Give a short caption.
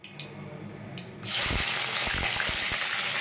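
Giant freshwater prawns sizzling in hot oil in a kadai.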